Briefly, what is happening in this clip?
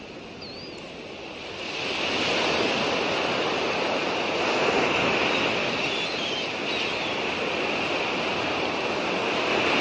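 Ocean surf: waves washing in and breaking.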